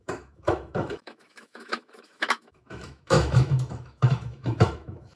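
Phosco P350 street lantern's metal canopy being twisted and jiggled on its base to lock it in place: an irregular run of clunks, knocks and rattles, the heaviest a little past the middle. It stops abruptly near the end.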